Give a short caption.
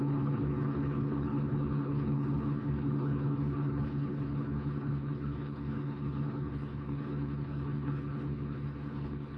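Twin outboard motors on a speedboat running at speed: a steady, even-pitched drone with a slow pulsing underneath.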